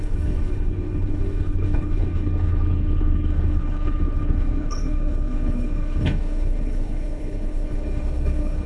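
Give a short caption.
Onboard running sound of a JR West 201 series electric train's motor car. It begins as wheel-on-rail rumble with joint clicks.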